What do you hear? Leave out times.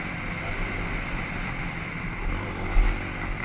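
Dirt bike engine running under the rider, its revs rising and falling as it rides a rough trail, heard muffled from a helmet-mounted camera.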